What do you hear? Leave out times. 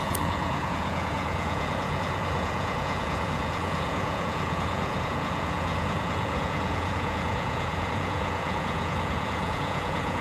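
Large diesel coach engines idling with a steady low drone, with a few brief high hisses.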